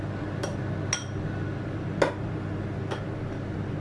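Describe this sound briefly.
Metal spoon clinking against a porcelain bowl while mashing soft boiled sweet dates and figs: about ten sharp, irregularly spaced clinks over a steady low hum.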